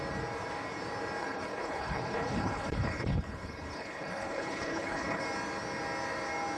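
Steady drone of a ship's machinery, with several level humming tones over a hiss. A short burst of low rumble comes about two and a half seconds in.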